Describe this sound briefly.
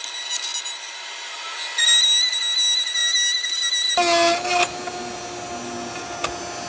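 CNC machine cutting metal.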